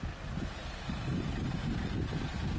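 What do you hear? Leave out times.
A delivery truck driving past on the road alongside.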